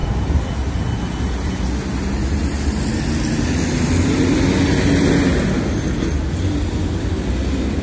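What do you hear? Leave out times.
Road traffic on a wide city street.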